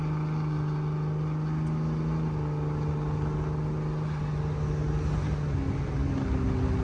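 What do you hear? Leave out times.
1996 Jeep Cherokee XJ engine revving.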